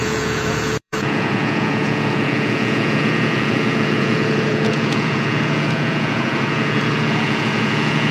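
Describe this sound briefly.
A MAN fire engine's diesel engine idling steadily.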